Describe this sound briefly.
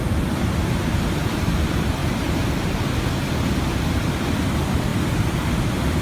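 Waterfall in rainy-season flood: muddy water pouring over a wide rock ledge and churning in the rapids below, a steady, loud rush of water.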